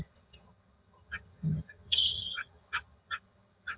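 Sharp computer clicks, about eight at irregular spacing of roughly half a second, as PDF slides are paged forward, the loudest a little after two seconds in with a brief hiss after it.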